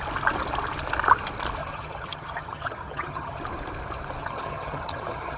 Minnehaha Avenue, Takapuna, Auckland, New Zealand - Waves and lava log hollows
Waves hitting the hollows in lava, where tree logs once were
26 August 2020